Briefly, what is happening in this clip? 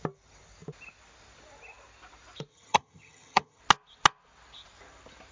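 Hammer driving nails into a wooden board lid on top of a hollow log section.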